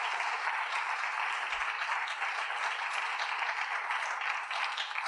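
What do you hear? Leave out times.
Audience applauding.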